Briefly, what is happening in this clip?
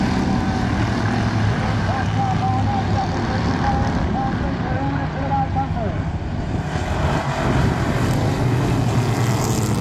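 A field of Street Stock race cars running laps around an oval track, a steady engine drone heard from the grandstand.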